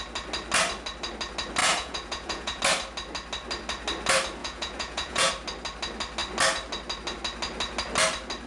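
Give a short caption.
H V McKay Sunshine 7 hp stationary engine running, firing with sharp bangs with lighter ticks between.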